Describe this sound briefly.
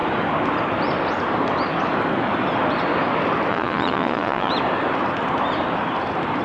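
Steady outdoor background roar, like distant traffic.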